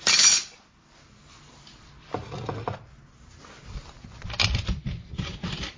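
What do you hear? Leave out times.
Steel tongs and a crucible clanking and clinking against the furnace rim, firebricks and an ingot mold while molten copper is lifted out and poured into the mold.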